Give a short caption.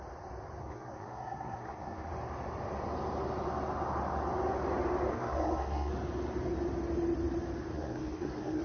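A vehicle passing at a distance.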